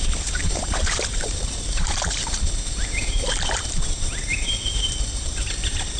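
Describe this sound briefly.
A wolf lapping water and splashing as it moves and lies down in a shallow pool: scattered soft splashes and knocks over a steady low rumble.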